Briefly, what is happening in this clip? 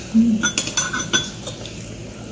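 Metal cutlery clinking against ceramic bowls.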